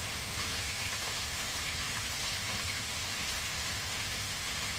Berkeley - stream /2/ above the Woodbridge trail running into a Strawberry creek - Berkeley - stream above the Woodbridge trail running into a Strawberry creek
stream narrowed into a tube underneath a trail.. I threw small stones in it to hear a sound of them rolling down the tube